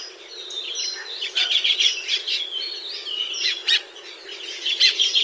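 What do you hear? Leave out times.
Weaver birds chattering in dense, rapid, high-pitched runs.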